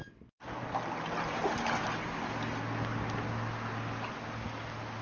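A brief drop-out about half a second in, then a steady low hum under an even outdoor hiss.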